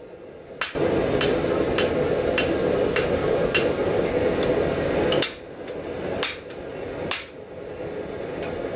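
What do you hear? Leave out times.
Hand hammer blows on hot steel on a steel anvil.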